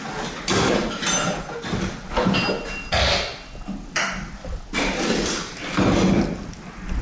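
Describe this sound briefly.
Irregular knocks, clunks and clatter of tools and parts being handled while a vehicle's hoses are checked.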